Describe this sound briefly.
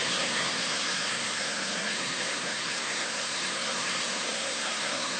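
Sieg X3 bench mill under CNC control cutting a metal block with a 1/2-inch end mill, 0.1 inch deep at 6 inches per minute.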